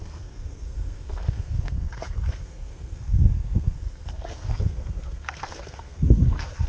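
Water splashing as a hooked carp thrashes at the surface close in beside a landing net, with two heavier low swirls or thuds, one midway and one near the end.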